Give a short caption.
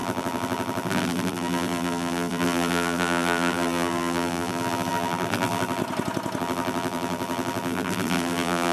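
Briggs & Stratton 5 HP single-cylinder engine on a roto-tiller running steadily on its new fuel tank.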